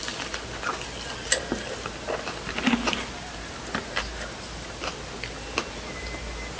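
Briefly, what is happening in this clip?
Biting into and chewing a fried seaweed roll (gimmari twigim).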